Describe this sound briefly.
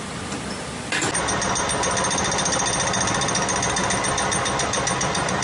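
Metal lathe taking a cut on a cast iron truck engine piston.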